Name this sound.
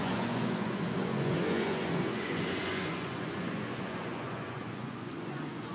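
traffic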